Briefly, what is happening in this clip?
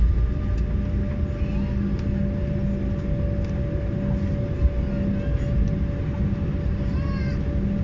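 Embraer E190's GE CF34 turbofan engines heard from inside the cabin while taxiing at low thrust: a steady low rumble with a steady whine that drifts slightly lower in pitch.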